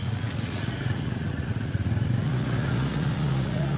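A motorcycle engine running close by, its pitch rising a little and getting louder about halfway through.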